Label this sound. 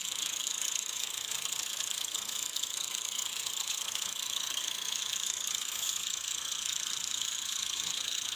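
tractor engine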